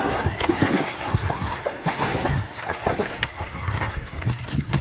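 Shallow muddy water sloshing and splashing irregularly as feet wade through it and branches are dragged in the water.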